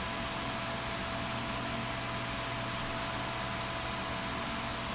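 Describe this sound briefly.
Hobby CNC router spindle running with an eighth-inch ball-nose bit, carving a 3D relief into a 2x8 board: a steady hiss with a few held tones.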